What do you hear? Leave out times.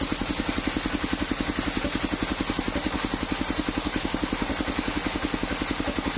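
Engine of a portable circular sawmill running steadily with a fast, even pulsing beat.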